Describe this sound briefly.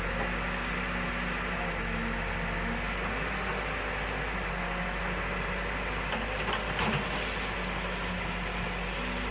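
Escorts Digmax backhoe loader's diesel engine running while its backhoe arm digs, the engine note stepping up and down in pitch as the hydraulics take load.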